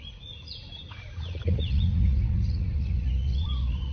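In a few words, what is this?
birds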